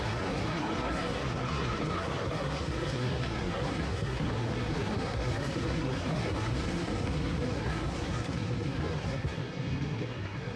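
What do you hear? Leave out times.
Freight train wagons rolling past close by: a steady, loud rumble of wheels on the rails.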